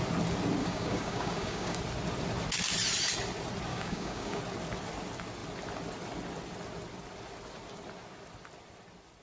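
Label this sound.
sound effects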